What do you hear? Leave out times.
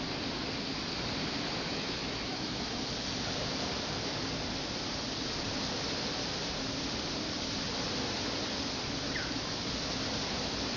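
Wave pool waves breaking and foaming across the shallow end: a loud, steady rush and wash of water.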